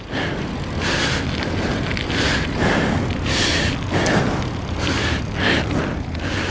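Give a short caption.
Bicycle rolling across asphalt: a steady rolling noise with small clicks and rattles, broken by short puffs of rushing air noise.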